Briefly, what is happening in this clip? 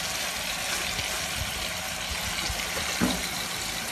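Steady hiss of a pot of meat in tomato sauce cooking on a gas burner, with a few light clicks and knocks.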